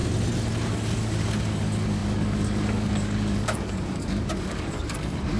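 WWII military vehicle's engine running steadily as it drives, with a few sharp metallic clanks and rattles from the body about two-thirds of the way through. The engine note dips briefly near the end.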